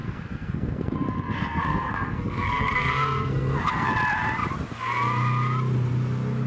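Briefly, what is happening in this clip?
First-generation Mini Cooper on an autocross run: the engine revs up and falls off between corners while the tyres squeal in repeated bursts through the turns.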